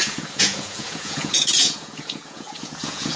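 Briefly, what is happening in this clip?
Metal ladle stirring a pot of crab curry, clinking and scraping against the metal pot at irregular intervals.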